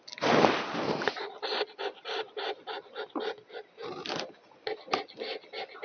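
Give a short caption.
A nursing schnauzer mother and her week-old puppies.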